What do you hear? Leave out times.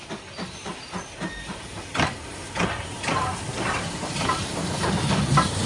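BR Standard Class 2MT 2-6-0 steam locomotive running light at low speed, hissing steam and clicking and clanking as its wheels and motion work over the track.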